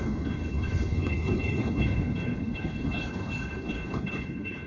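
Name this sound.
train crossing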